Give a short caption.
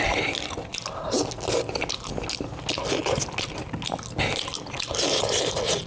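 Close-miked chewing and biting of steamed momos (dumplings): a dense, unbroken run of small clicks and smacks from the mouth.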